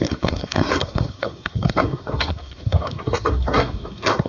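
Irregular knocks and thumps, about three or four a second: footsteps on a hard floor and the handheld phone being jostled.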